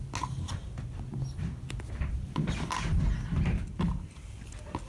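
Hands rustling and tugging at a plush toy's fabric while picking open its seam stitching, with three sharp clicks spread through and a few soft low thumps in the middle.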